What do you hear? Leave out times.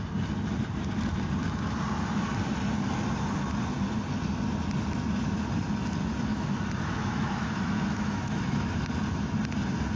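Steady engine and tyre noise of a car cruising at highway speed, heard from inside the cabin.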